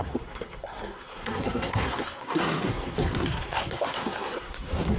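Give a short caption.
Wind buffeting the microphone and waves slapping against a jetski's hull out at sea.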